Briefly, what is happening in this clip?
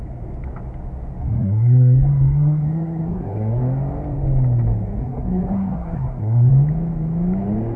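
BMW 330's straight-six engine heard from inside the cabin, revving up and falling back again and again while drifting.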